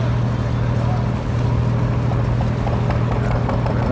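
A small motor boat's engine running with a steady low hum. About three seconds in, a rapid, regular knocking of roughly six beats a second comes in.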